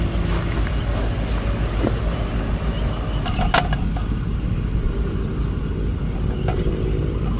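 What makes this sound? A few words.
wooden cup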